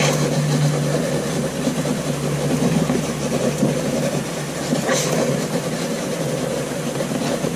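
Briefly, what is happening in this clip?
Soft HB graphite pencil scratching continuously across paper as looping handwriting is scribbled over earlier lines, with small ticks as the lead catches.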